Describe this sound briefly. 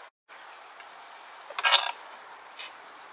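Kitchen knife slicing green chili peppers on a clear cutting board: scattered sharp ticks of the blade against the board.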